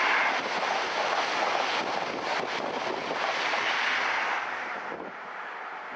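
Class 91-hauled InterCity 225 electric express passing close at speed: a steady rush of wheels on rail and air that fades away after its last vehicle clears, about five seconds in. Wind buffets the microphone.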